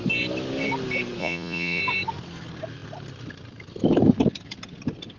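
Quad bikes in a gravel yard: a horn beeps, first once held briefly, then in a quick series of short beeps, while a small quad engine revs up and eases back down. Scattered clicks and a short low rumble follow about four seconds in.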